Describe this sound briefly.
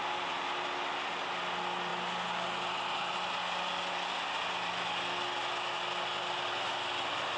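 Mobile transformer-oil purification unit running steadily: a continuous machinery hum from its pumps.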